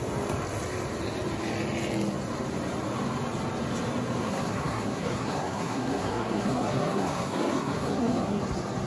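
Factory stock race car engines running hard at race speed: a loud, steady engine drone that does not let up.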